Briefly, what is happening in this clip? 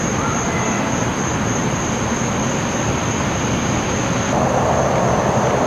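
Steady high-pitched insect chorus of crickets over a background hiss.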